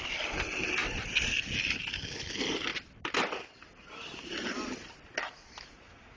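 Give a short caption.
Skateboard wheels rolling on pavement.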